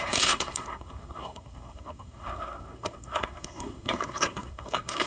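Keys and washers clicking and rattling against the metal side plates of a KeyBar key organizer as it is lined up and screwed together with a small screwdriver. The loudest clack comes about half a second in, with scattered lighter clicks after it.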